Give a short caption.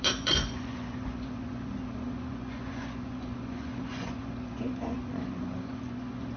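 Metal spoon clinking and tapping against a glass mixing bowl.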